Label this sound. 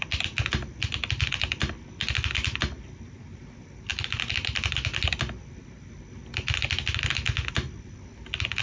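mechanical keyboard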